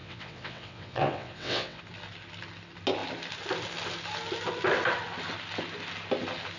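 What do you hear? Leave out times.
Rice stir-frying in a wok: a steady sizzle with a wooden spatula scraping and tapping against the pan.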